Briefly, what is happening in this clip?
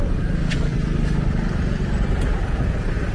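Street traffic: a steady rumble of passing cars and motorbikes.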